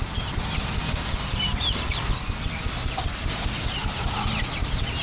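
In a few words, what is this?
thudding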